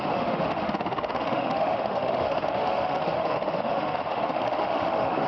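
U.S. Coast Guard MH-60 Jayhawk helicopter running on the ground with its rotors turning: a loud, steady, rapid rotor chop.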